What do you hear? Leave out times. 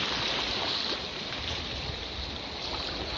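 Small sea waves breaking and splashing close around a phone held just above the water, a continuous rush of surf that swells, eases and swells again.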